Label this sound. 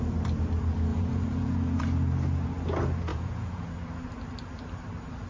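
ratchet wrench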